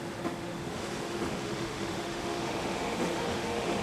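Electric box fan running steadily: an even whir with a low hum, and a faint tap about half a second in.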